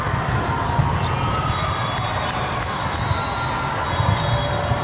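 Indoor volleyball games in full swing: a steady hubbub of many voices from players and spectators, with scattered thuds of volleyballs being hit and bouncing and short high squeaks of shoes on the sport-court floor.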